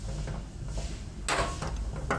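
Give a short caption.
Steel parts of an old mechanical car jack clicking and clinking as they are handled and fitted together, about five sharp metallic knocks with faint handling noise between.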